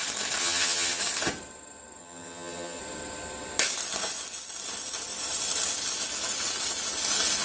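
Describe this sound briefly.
Stick welder's arc crackling steadily as it lays a bead on the steel pin-holder plate of a tractor grader blade.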